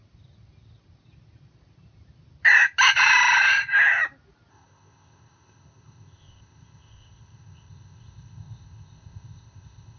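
A red junglefowl rooster crows once, loudly, in a short, clipped crow of under two seconds. The crow is broken into three parts: a brief opening note, a longer middle and a short end.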